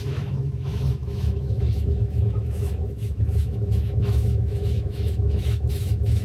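A steady low rumble, with soft repeated strokes of a pastry brush spreading fat over rolled-out dough on a wooden board.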